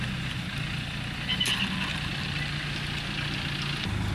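Steady low hum of a running motor, with one sharp clink about one and a half seconds in.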